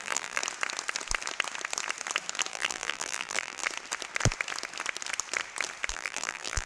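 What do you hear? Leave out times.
Audience applauding: dense, steady clapping.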